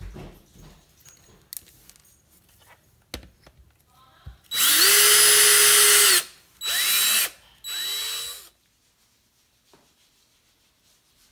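Power drill boring into a wooden log slice with a twist bit: one steady run of about a second and a half, then two short bursts as the motor spins up and winds down. A few light knocks come before.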